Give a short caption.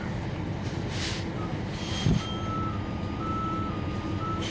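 On-board sound of a 2011 NABI 40-SFW transit bus, its Cummins ISL9 inline-six diesel running steadily with a low drone.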